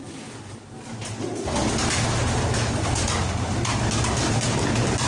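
Domestic pigeons cooing in a loft, joined from about one and a half seconds in by a louder rustling, clicking noise.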